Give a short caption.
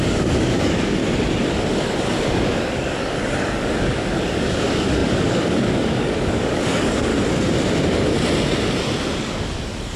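Ocean surf breaking and washing up a sandy beach, with wind buffeting the microphone.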